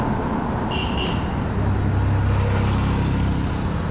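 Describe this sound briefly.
City street traffic: vehicles running past.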